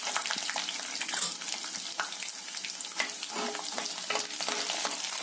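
Peanuts, chana dal and mustard seeds frying in hot oil in a kadai for a tempering: a steady sizzle with many small crackling pops, and a steel ladle stirring through the pan.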